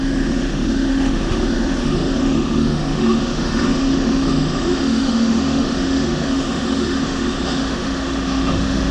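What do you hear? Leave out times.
Komatsu PC1250 excavator running steadily, a continuous low engine drone.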